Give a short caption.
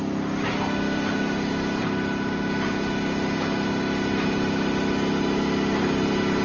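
Doosan Mynx 750 vertical machining center running.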